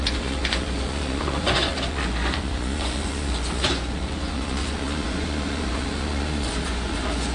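CAT 432E backhoe loader's diesel engine running steadily under load, heard from inside the cab while the backhoe digs. A couple of short knocks come about one and a half and three and a half seconds in.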